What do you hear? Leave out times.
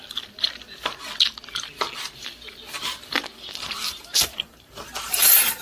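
Kitchen knife scraping and tapping on a cutting board as chopped boiled octopus is gathered up and dropped into a plastic container: irregular light clicks and knocks.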